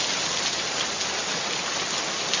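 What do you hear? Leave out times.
Steady rain falling, with an occasional single drop landing a little louder.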